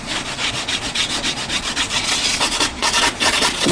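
A hand nail file rasping back and forth over an extended nail in quick, even strokes during the final filing and shaping.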